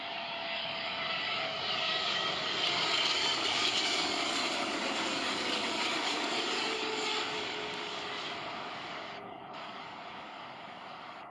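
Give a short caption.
Jet Airways Boeing 777-300 airliner passing low overhead on final approach with its landing gear down.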